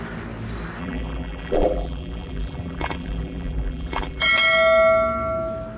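A thump, then two pairs of sharp clicks, then a single loud bell-like ring about four and a half seconds in that fades away over about a second and a half.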